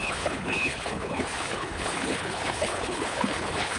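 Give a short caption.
River water sloshing and splashing with a steady rush of flowing water.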